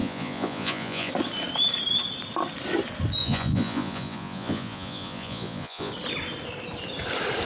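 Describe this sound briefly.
Dry rice scraped and stirred with a wooden spoon in an aluminium pot.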